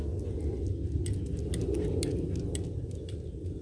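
Breeze rumbling steadily on the microphone, with a scatter of faint, light high-pitched clicks and jingles about a second to three seconds in.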